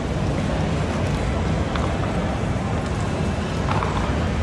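Steady low din of an airport terminal hall, with a few faint clicks.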